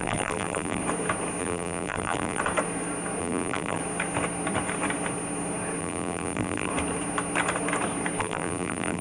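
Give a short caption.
Computer keyboard typing: irregular runs of short key clicks with pauses between them, over a steady low hum.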